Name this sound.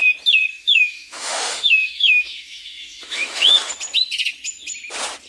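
shovel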